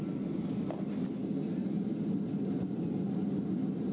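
Steady low rumble inside the cabin of a Boeing 737 rolling down the runway just after landing.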